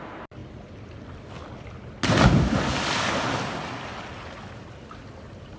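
A loud splash in river water about two seconds in, as a body enters the water, then the water churning and fading over the next few seconds.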